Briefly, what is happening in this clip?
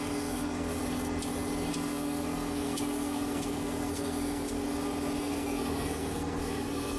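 Steady engine drone of a Case IH Patriot self-propelled sprayer heard from inside its cab at field speed, with a strong even hum.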